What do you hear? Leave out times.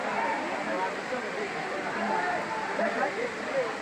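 Many people talking and calling over each other, a crowd's chatter, over the steady rush of a waterfall.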